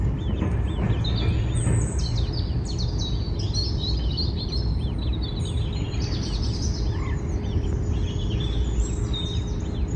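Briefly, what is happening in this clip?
Birds chirping around a lake.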